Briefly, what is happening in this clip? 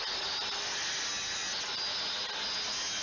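Angle grinder with a cutting disc slicing through a precast reinforced concrete bar and its steel rebar.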